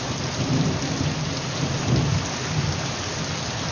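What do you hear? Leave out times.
Steady rain falling on a street and parked cars during a thunderstorm.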